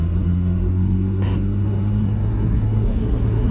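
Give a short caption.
Helicopter turbine and rotors spooling up.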